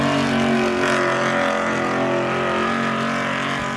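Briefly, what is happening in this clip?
Pickup truck engine held at high revs under full throttle, dragging a weight-transfer pulling sled.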